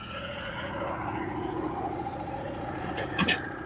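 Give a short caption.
Portable band sawmill's gas engine idling with a low steady hum while a string of sharp metal knocks and clanks sounds as the log is handled on the mill bed.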